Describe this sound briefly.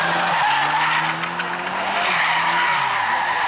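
BMW drift car sliding with its tyres squealing steadily while the engine is held at high revs.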